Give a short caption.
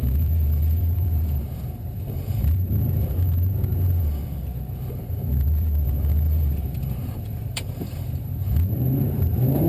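Supercharged 5.4-litre V8 of a modified 2007 Shelby GT500, heard from inside the cabin.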